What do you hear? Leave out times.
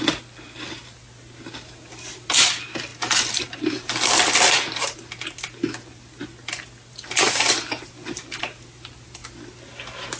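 Chocolate Oreo sandwich cookie being bitten and chewed: scattered, irregular crunches and mouth noises.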